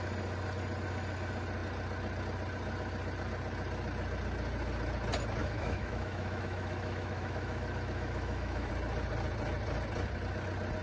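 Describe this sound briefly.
Farm yard loader's engine idling steadily.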